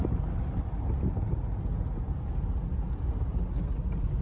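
Inside a moving Toyota HiAce van's cabin: a steady low rumble of engine and road noise while driving.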